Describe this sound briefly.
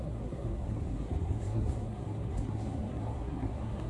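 Low rumble of a Class 390 Pendolino electric train running on the rails, heard inside the passenger coach.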